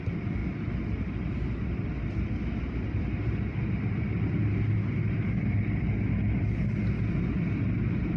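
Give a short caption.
Automatic tunnel car wash machinery running, heard from inside a car: a steady rumble and hum from the motors and turning cloth brushes, with water spraying.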